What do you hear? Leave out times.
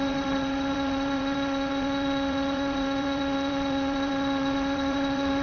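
Radio-controlled model Draken's motor and propeller running at a steady, unchanging pitch throughout the flight, a steady whine with air rush, heard from a camera mounted on the airframe.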